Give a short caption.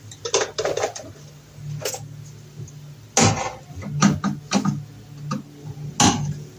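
Hands working a bare wire into a metal electrical panel: irregular clicks, taps and scrapes as the wire is pushed back into the box and bent toward the bar, with a few sharper knocks.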